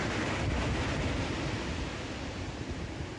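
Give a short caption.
Ocean surf breaking and washing up the beach, with wind buffeting the microphone.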